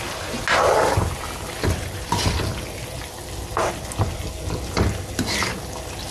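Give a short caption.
A black cooking spoon scraping and knocking against a metal wok as squid pieces are stirred in a simmering sauce.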